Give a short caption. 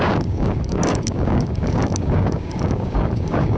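Wind buffeting the microphone of a camera on a moving bicycle, with frequent irregular clicks and rattles as the bike runs over the road.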